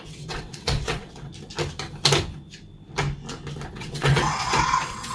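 Plastic clicks and knocks of small toy dinosaur figures being handled and pushed into a hard plastic toy cage, coming at irregular intervals.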